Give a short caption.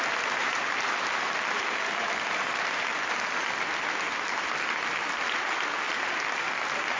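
Concert audience applauding steadily after the piece ends.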